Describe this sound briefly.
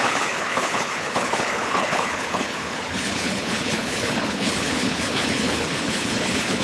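Freight train of hopper wagons rolling slowly past as it pulls out of a station.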